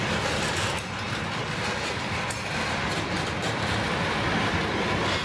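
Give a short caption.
Loaded ballast hopper wagons of a freight train rolling slowly past: a steady rumble of wheels on rail with repeated clacks over the rail joints.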